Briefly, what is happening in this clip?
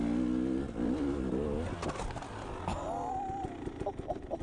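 Dirt bike engine working hard up a rocky climb, its pitch wavering as the throttle opens and closes, with knocks from the bike over the rocks.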